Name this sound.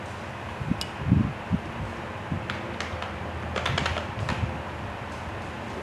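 handling noise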